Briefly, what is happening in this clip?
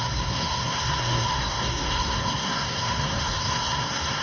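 Red electric fan running: a steady hum with a faint constant whine and the rush of moving air, unchanging throughout.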